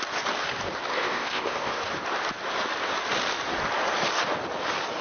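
Steady hissing scrape of sliding fast down an icy snow crust, with wind buffeting the microphone. A short cry that rises and falls in pitch near the end, after which the sliding noise stops.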